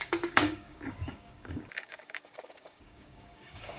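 Small clicks and rustling of a plastic sensor cap and its wires being handled and fitted onto a plastic coolant expansion tank, with several sharp clicks in the first couple of seconds and then a brief pause.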